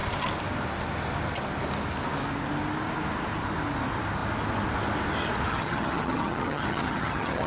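Steady outdoor background noise, with light wind on the microphone.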